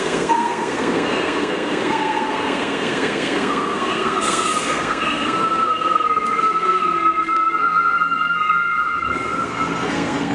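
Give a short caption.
A train of R46 New York City subway cars rumbling into an underground station on steel rails.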